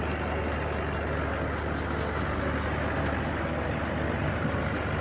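Mahindra 575 DI tractor's diesel engine running steadily, powering a mustard threshing machine that is being fed with dry stalks: a constant low drone with a broad rushing noise over it.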